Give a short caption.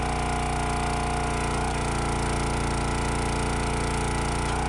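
Small gas engine of a 25-ton log splitter running steadily while its hydraulic wedge splits firewood rounds.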